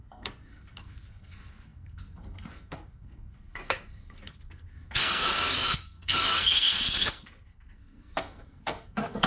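Two blasts of compressed air from a blow gun on an air hose, each about a second long, blowing aluminum chips off a freshly tapped part. Light clicks of hand tools before and after, and a few clacks with a brief falling note near the end.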